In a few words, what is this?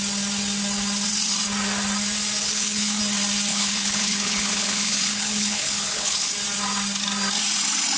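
wood lathe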